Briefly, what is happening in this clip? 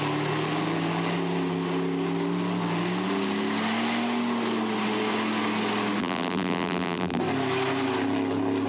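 Mud truck on tractor tyres grinding through deep mud under heavy throttle, its engine straining steadily.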